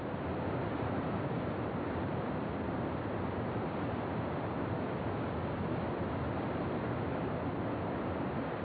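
Whitewater rapids of a fast mountain river rushing over boulders, loud and steady.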